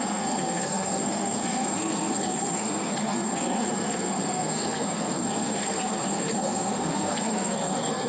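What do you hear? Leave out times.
Steady, high-pitched insect chorus, a continuous trill that holds unchanged throughout.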